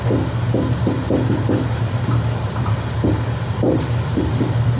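A run of soft, short strokes or taps, about three a second, over a steady low hum. One sharper tap comes about four seconds in.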